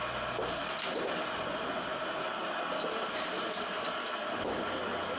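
Steady hum of a hall, with scattered light knocks and handling noises as mint bunches are picked up and carried about; one sharper knock about four and a half seconds in.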